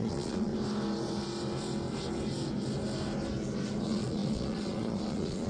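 Offshore racing powerboat running flat out, its engines a loud, steady pitch under the hiss of spray.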